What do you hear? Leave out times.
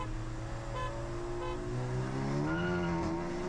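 Audi S3's turbocharged 2.0-litre four-cylinder pulling hard in a roll race, heard inside the cabin.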